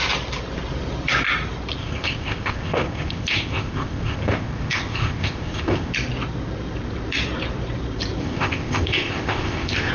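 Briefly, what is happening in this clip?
Close-miked eating sounds.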